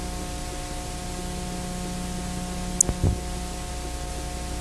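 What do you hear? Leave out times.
Steady electrical mains hum with a faint hiss.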